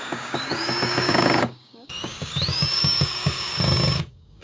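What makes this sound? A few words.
power drill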